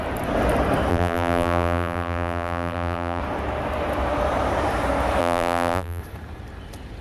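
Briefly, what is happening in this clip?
Running noise of a moving vehicle: a low rumble with a faint steady hum.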